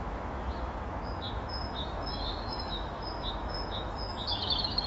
St Michael's Church, Lyndhurst, UK - 006 Birdsong, gunshots, bells